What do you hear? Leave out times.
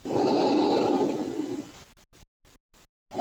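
A woman's soft audible breathing.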